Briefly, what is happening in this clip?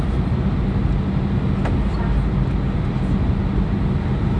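Steady cabin noise of an Airbus A319 on the ground after landing: a constant low rumble and hum from the aircraft's engines and air systems, with scattered small clicks.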